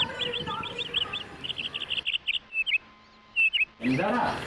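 Small birds chirping in rapid runs of short, high notes, which thin out about two and a half seconds in. A voice comes in near the end.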